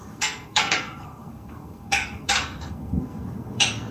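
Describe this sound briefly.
Irregular metallic clinks and short scrapes of a hand wrench working the bolt of the clamp on an MTZ tractor's exhaust pipe, about eight of them.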